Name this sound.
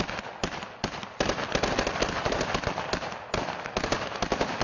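gunfire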